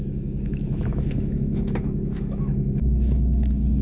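A car's engine idles with a steady low hum while a reflective bubble-foil windshield sunshade is handled and folded, giving scattered crinkles and crackles. A deeper rumble comes in about three seconds in.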